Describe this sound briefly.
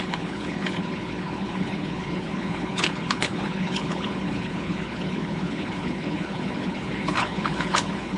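Frozen gyoza potstickers being set one by one into a pan of stir-fry vegetables.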